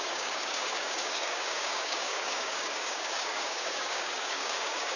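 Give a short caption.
Steady rain falling: an even, unbroken hiss of many drops, with little low rumble.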